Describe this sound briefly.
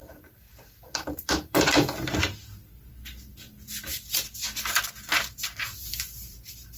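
Handling noises.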